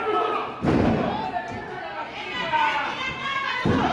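Wrestlers landing on the wrestling ring's canvas: two heavy thuds, about a second in and again near the end, with voices calling out between them.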